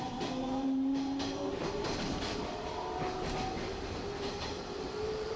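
Hanshin electric train running along the track, its traction motors whining in several tones that rise slowly as it gathers speed, with wheels clicking over rail joints mostly in the first half.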